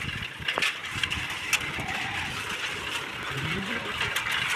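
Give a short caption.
Steady rushing noise of riding a bicycle along a rough lane.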